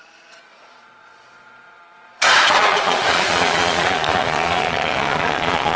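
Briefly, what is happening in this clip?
1999 Harley-Davidson Dyna Wide Glide's Twin Cam 88 V-twin with an aftermarket exhaust.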